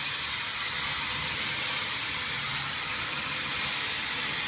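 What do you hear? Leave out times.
Pressure-washer spray blasting grease off a stainless-steel panel: a loud, steady hiss of water jetting and spattering on the metal, with a faint low hum underneath.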